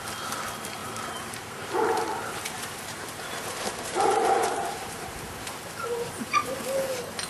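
38-day-old Staffordshire Bull Terrier puppies whimpering and yipping, with louder cries about two and four seconds in and short whines near the end, among light clicks.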